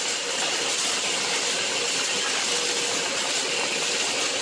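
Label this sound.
aluminum foil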